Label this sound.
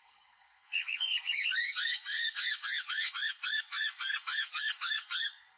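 noisy miner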